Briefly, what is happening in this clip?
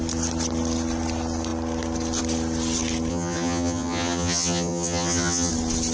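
Motorboat engine droning at one steady pitch, with scattered crunches and knocks over it.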